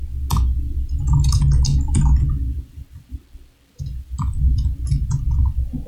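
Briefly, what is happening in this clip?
Computer keyboard typing in four long stretches of rapid key clicks, with a dull low thumping under the clicks and short pauses between the stretches.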